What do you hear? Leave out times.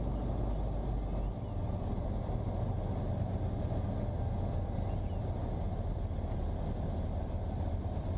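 Roland Z 602 light aircraft's propeller engine heard from inside the cockpit on final approach, a steady drone mixed with airflow noise.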